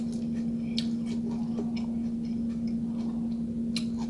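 Soft eating sounds: a few scattered clicks from chewing and mouth smacks and a fork against a plate, over a steady low hum.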